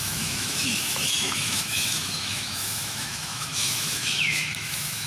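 Steady faint outdoor ambience with a light hiss. About four and a half seconds in, a brief high call falls in pitch, followed by a small click.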